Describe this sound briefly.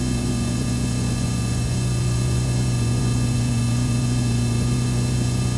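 Steady electrical hum, a low buzz with a few faint high whining tones above it, unchanging throughout.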